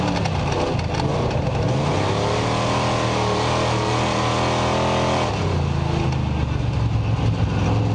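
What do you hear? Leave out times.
Dirt-track race car's engine from inside the cockpit, running hard in a race. The revs climb.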